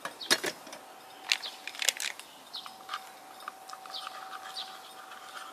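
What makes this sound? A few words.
bird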